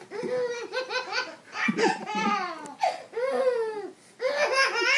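Baby laughing in about five high-pitched bursts of giggles, each a second or less, with short breaths between them.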